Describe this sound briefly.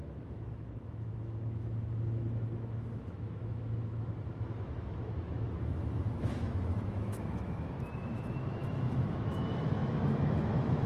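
Street traffic.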